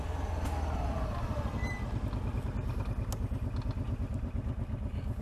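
ATV engine running as the quad slows, its whine falling over the first second and a half, then settling to a steady low-speed chug.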